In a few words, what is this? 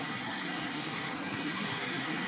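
engine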